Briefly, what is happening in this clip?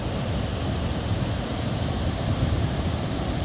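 Steady, unbroken rush of the Ouzoud waterfalls, a tall cascade pouring into its plunge pool.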